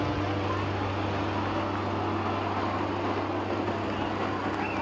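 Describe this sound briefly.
A pack of racing tractor-trucks running at speed on an oval, a steady loud engine drone with road noise.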